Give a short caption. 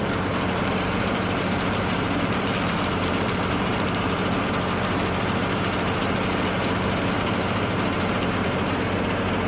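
Tractor engine running steadily under load, driving a Mech Maxx TSG61 PTO stump grinder whose toothed wheel is cutting into a stump.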